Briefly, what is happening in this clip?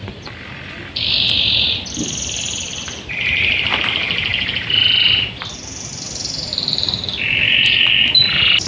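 Caged songbirds singing: a string of separate whistled phrases and chirps, some sliding in pitch.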